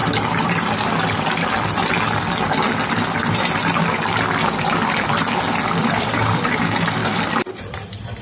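Pork and greens stew boiling hard in a wok, a steady bubbling fizz with many small pops over a low hum. It cuts off abruptly about seven and a half seconds in.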